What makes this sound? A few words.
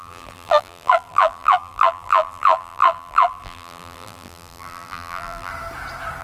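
turkey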